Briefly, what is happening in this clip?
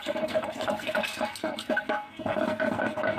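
A wooden hand churner is spun rapidly back and forth between the palms in an aluminium pot of curd, whisking it smooth.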